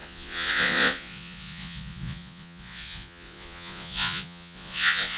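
Dry grain feed rustling and scraping as a plastic scoop works in a plastic feed container, in about six short bursts.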